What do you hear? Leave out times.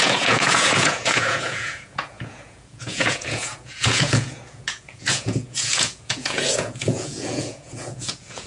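A sheet of origami paper being folded and creased by hand.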